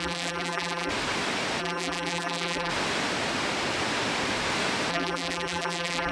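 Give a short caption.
Rushing white water of the Barnafoss waterfall, a dense, even rush of noise that swells steadily louder.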